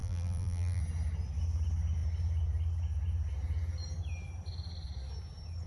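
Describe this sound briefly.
Low rumble of wind buffeting the microphone.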